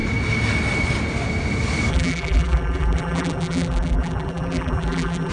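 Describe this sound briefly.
Container freight train rolling past.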